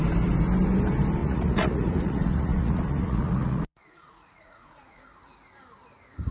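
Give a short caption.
Steady road and engine noise of a moving car heard from inside it.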